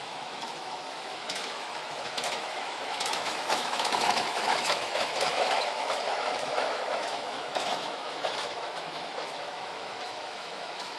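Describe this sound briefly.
LGB G-scale model train running on its track, the wheels clicking over the rail joints with a steady rolling rattle.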